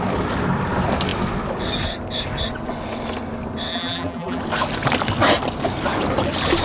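Sounds on a small open fishing boat: water sloshing against the hull and wind on the microphone, with several short hissy splashes and a few knocks and splashes about five seconds in as a hooked Humboldt squid is pulled up at the side.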